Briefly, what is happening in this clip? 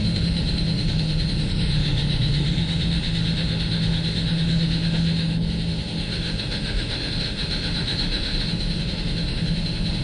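Recorded swift calls played back as a steady, high, rapid twittering, over a low steady hum.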